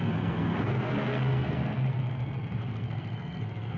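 Monster truck engines running loud and steady inside an arena.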